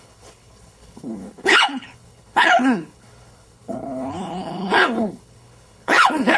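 Chihuahua puppy growling and barking in play-fighting: about four short outbursts, the longest a drawn-out growl that ends in a bark about four and a half seconds in.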